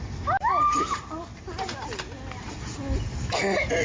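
Girls' voices without words: a gliding, wavering squeal about half a second in, then a short, loud vocal outburst near the end.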